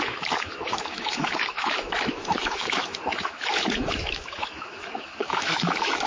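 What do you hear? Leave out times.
A husky-type dog lapping water at the water's edge.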